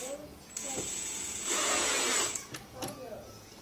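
Cordless drill/driver driving a hinge screw into a plastic cabinet dowel: the motor runs for about two seconds, louder in the second half, then winds down. The screw is only being started, to be finished by hand so the plastic dowel is not stripped.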